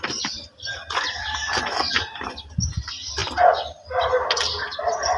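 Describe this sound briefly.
A small hammer knocking and scraping at hard-packed soil, a few scattered knocks, with birds chirping in the background.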